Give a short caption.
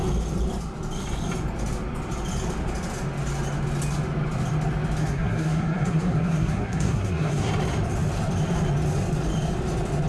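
BN GTL8 articulated tram running over wet track, heard from inside the tram: a steady rumble of wheels on the rails and running gear.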